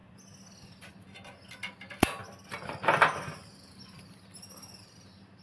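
A single sharp snip, like pruning shears cutting through a branch, about two seconds in, followed by a short burst of leaves and twigs rustling as the branch is handled. Faint high chirps come and go in the background.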